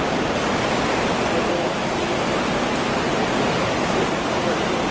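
Steady rush of a fast-flowing mountain river.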